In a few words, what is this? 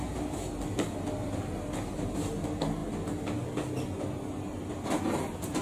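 ambient noise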